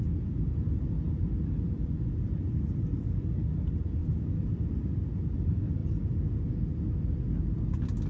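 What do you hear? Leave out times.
Airliner cabin noise during the descent: a steady low rumble of the jet engines and air rushing past the fuselage.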